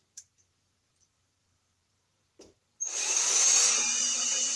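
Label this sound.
cordless drill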